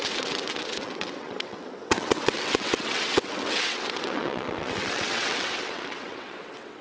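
Aerial fireworks bursting: a quick run of sharp bangs and crackles about two seconds in over a continuing rumble, then a hissing, sparkling burst a couple of seconds later that dies away toward the end.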